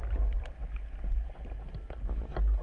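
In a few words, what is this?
underwater ambience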